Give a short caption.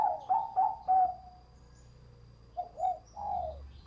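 Bangkok-bred zebra dove (perkutut) singing.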